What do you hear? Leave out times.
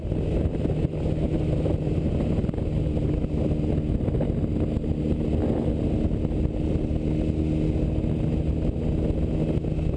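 BMW R75 air-cooled flat-twin (boxer) motorcycle engine running at a steady cruise, heard from the rider's seat over wind and road rush. The engine note holds steady.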